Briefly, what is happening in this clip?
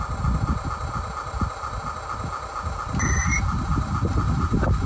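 Small garden-railway model diesel locomotive running slowly with its train of wagons, giving a steady whine.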